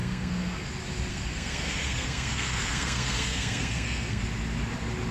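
Steady low rumble of distant road traffic, with a passing vehicle's hiss swelling and fading around the middle.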